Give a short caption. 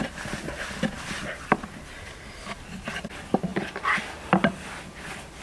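Wooden rolling pin rolling out dough on a floured wooden board: a rubbing sound with irregular sharp knocks of wood on wood.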